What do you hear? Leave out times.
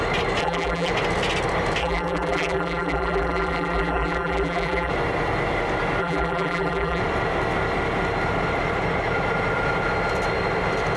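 Two diesel-electric locomotives, a BL class and a G class, rolling slowly past at low speed with their engines running steadily. Their engines carry a few steady whining tones, and wheel-on-rail clicks come now and then.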